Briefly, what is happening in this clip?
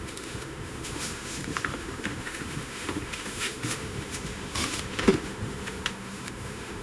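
Scattered taps, scratches and rustles of a corgi puppy and a kitten playing over a small cardboard box: paws and claws scraping the cardboard and mat, and the puppy mouthing the box edge. A faint steady hum runs underneath.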